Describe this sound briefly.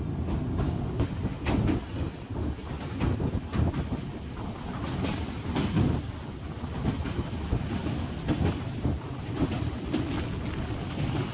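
Duronto Express passenger train running on the rails, heard from on board: a loud steady rumble with irregular clatter of the wheels over rail joints.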